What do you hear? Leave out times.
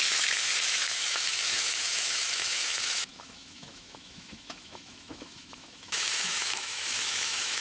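Diced potatoes frying in a hot pan.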